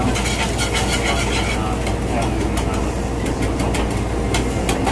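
Butter, brown sugar and pineapple chunks bubbling in a hot cast-iron skillet, with many small irregular crackles and pops. The caramelizing sugar is cooking too hot and starting to burn.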